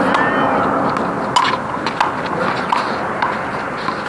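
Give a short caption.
Rubber handball being played in a one-wall handball rally: sharp smacks of the ball off bare hands, the concrete wall and the court, about a dozen at uneven intervals, sometimes two close together.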